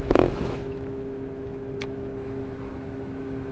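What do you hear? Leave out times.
Steady hum of a distant engine.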